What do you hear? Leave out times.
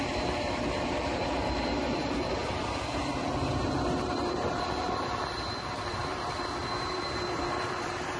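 Metra bilevel commuter cars rolling past with steady wheel-on-rail noise.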